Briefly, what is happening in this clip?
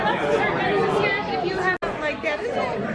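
Several people chatting over one another in a restaurant dining room.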